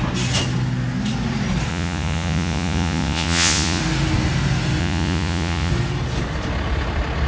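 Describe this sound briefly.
Pac-Tech Bandit automated side-loader garbage truck at work: its diesel engine runs and revs up, with an air-brake hiss and a series of sharp clanks and bangs as the arm grabs, lifts and dumps the carts.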